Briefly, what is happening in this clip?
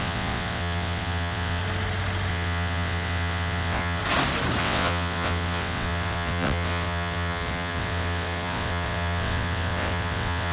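Komatsu PC30 mini excavator's diesel engine running steadily as the machine works itself onto a dump truck bed.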